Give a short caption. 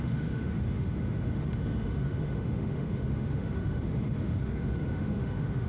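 Jet airliner cabin noise on the approach: a steady, loud low rumble of the engines and rushing air, with a thin, steady whine above it.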